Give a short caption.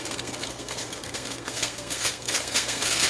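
Water heating in a pan on a red-hot electric coil burner, crackling and sizzling with many small irregular pops.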